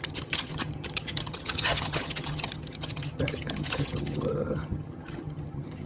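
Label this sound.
foil wrapper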